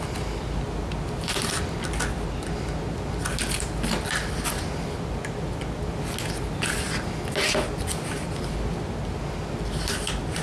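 Double-sided craft tape and paper being handled: scattered short crackles and rustles as tape is laid on a narrow paper strip and its backing liner is peeled away, with the loudest crackle about seven and a half seconds in.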